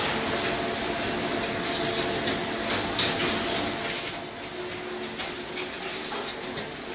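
Automatic coat hanger production line machinery running: a steady machine hum with irregular clicks and knocks, a little quieter from about four seconds in.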